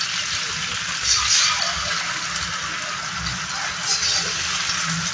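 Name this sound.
frying fish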